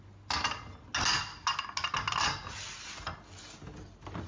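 Plastic mixing bowls handled on a stainless-steel worktop: a few knocks and clatters in the first two and a half seconds, a short scraping slide about three seconds in, then a couple of light taps.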